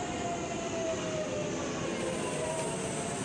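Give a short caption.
Electric commuter train moving slowly along the platform, its traction motors whining in several tones that fall steadily in pitch as it slows, over wheel and rail noise.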